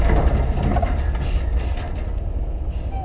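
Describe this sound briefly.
A load of dirt and rocks sliding and clattering out of a tipped dump truck bed through the open tailgate, over the truck's diesel engine running steadily.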